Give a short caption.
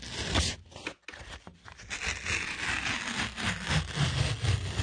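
Fingertips scratching and rubbing a broken piece of drywall, a dry, crackly scraping on its paper face and crumbling gypsum edge.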